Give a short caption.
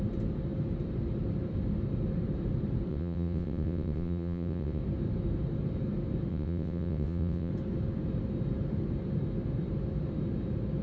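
Airliner cabin noise during the climb after takeoff: a loud, steady roar of engines and rushing air with a constant hum running through it.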